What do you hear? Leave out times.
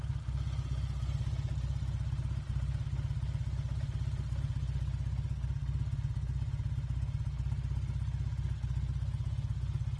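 Triumph 5TA Speed Twin's 500 cc parallel-twin engine running at idle.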